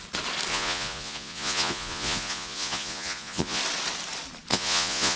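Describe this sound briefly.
Dry leaf litter and twigs rustling and crackling as a metal snake hook rakes and pokes through a leaf pile, with a few sharp clicks along the way.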